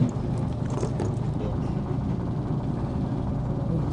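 Steady low background hum of an indoor room, with a few faint light clinks in the first second or so.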